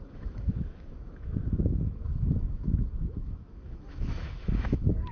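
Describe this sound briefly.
Wind buffeting the microphone outdoors: an uneven, gusting low rumble.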